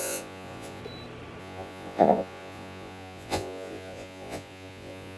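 A serving spoon clicking and knocking against a glass mixing bowl a few times as noodles in cream sauce are stirred, the loudest knock about two seconds in.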